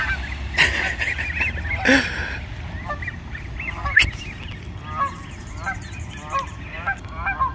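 A flock of geese honking over and over, stirred up by a dog chasing them. A few sharp louder sounds stand out, the loudest about three and a half seconds in.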